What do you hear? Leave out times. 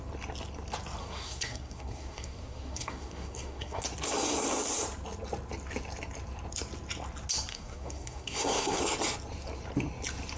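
Close-miked eating.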